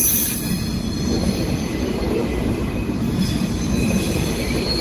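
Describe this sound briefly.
Deutsche Bahn ICE 1 high-speed train running out of the station, a loud rumble with several high wheel squeals.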